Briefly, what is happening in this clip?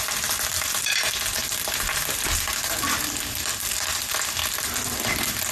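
Fried rice with shredded chicken and Chinese sausage sizzling steadily in a skillet.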